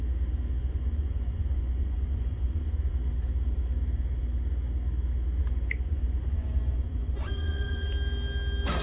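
Brother MFC-J4535DW inkjet all-in-one starting a copy job: a short beep from the touchscreen about five and a half seconds in, then its mechanism starts whirring about a second and a half later, and a fast series of clacks begins near the end as the machine scans and feeds paper.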